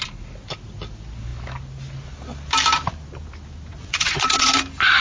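Scattered small clicks and taps of plastic shaker bottles being handled while drinking, over a faint low hum. There is a louder clack about three seconds in and a quick run of clicks near the end.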